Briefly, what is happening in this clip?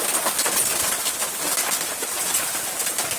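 A large flock of pigeons feeding at troughs, cooing, with wings flapping and many small clicks and rustles.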